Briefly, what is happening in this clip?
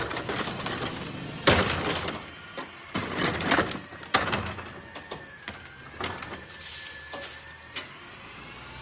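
Autocar ACX McNeilus rear loader garbage truck idling while trash carts and bags are emptied into its rear hopper by hand.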